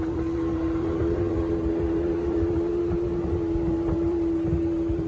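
A small speedboat's outboard motor runs at a steady cruising speed under way, its drone rising slightly in pitch about half a second in and then holding, over a low rumble.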